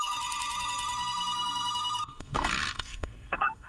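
A telephone ringing with a fast trill for about two seconds, which cuts off and gives way to a loud burst of noise lasting under a second. Short swooping pitched sounds follow near the end.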